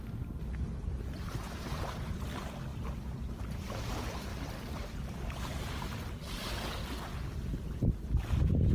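Wind on the microphone over small waves lapping against a concrete seawall; near the end, strong gusts buffet the microphone loudly.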